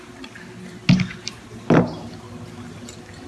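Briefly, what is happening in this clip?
Eating at a table: plastic fork and spoon clicking and scraping on a paper plate, with chewing.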